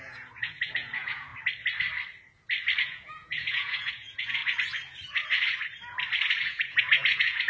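Common quails calling: short chirping phrases that repeat and overlap almost without pause, with a brief lull about two seconds in.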